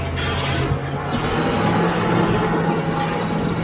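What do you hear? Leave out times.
CAT D7G bulldozer's six-cylinder diesel engine running as the dozer travels on its tracks.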